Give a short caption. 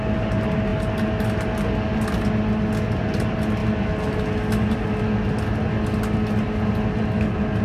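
JR 185 series electric train running at a steady speed, heard inside the passenger car: a loud, steady traction-motor hum with a few held tones over the noise of wheels on the track.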